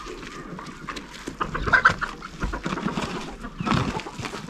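Chickens clucking faintly, with scattered small clicks and rustles.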